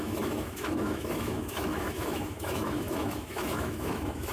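Milk squirting into a plastic bucket as a cow is milked by hand, in a steady rhythm of about two squirts a second.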